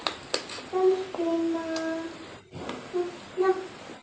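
A woman humming short, held notes with her mouth closed while chewing food, with a couple of sharp mouth clicks from eating about half a second in.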